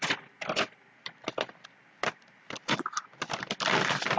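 Plastic courier bag crinkling and rustling as it is handled, in short irregular bursts that grow busier and louder in the last second or so.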